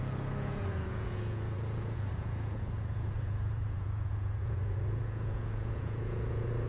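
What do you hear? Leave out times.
Honda Rebel 500's parallel-twin engine running steadily while riding.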